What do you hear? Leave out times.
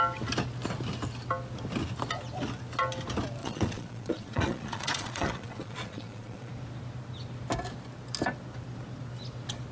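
Occasional sharp clinks and knocks from work on a clay tile roof, with tiles and tools being handled, over a steady low hum.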